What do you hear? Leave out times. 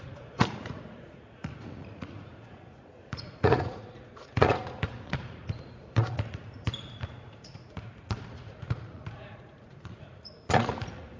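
Basketballs bouncing on a hardwood gym floor in irregular dribbles and bounces as players warm up, over indistinct crowd chatter in the large gym.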